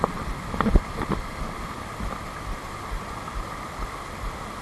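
Steady rush of stream water running over rocks in a riffle. A few sharp knocks and clicks in the first second and a half, the loudest about a second in.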